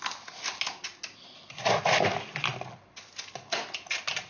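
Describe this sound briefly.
A plastic scoop scraping and crunching through loose ice shavings, frost cleared from a freezer, in a plastic bowl, in several bursts of crisp clicks and crunches.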